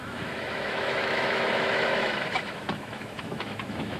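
A vehicle's drone, steady in pitch, swells to a peak about two seconds in and then fades, with a few sharp clicks near the end.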